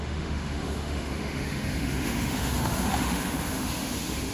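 Traffic passing on a wet street: tyre hiss and engine rumble swell to a peak about three seconds in, then ease off.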